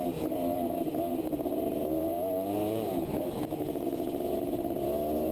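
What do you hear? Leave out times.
Honda ATC250R three-wheeler's two-stroke single-cylinder engine heard on board, revving up and dropping back over and over as it is ridden hard through the turns and straights of a dirt track.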